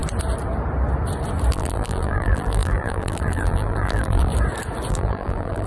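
Steady low wind noise on the microphone with scattered faint clicks of a red squirrel gnawing a nut close by. A bird calls five times in the background a little past the middle, about twice a second.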